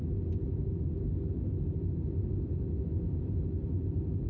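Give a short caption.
Steady, loud cabin drone of a jet airliner descending: engine and airflow noise heard inside the cabin, deep and even, with a steady hum running through it.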